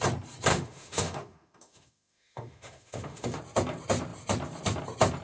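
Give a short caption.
Hand tool working a wooden plank in runs of quick repeated strokes, broken by short pauses and a few single sharp knocks.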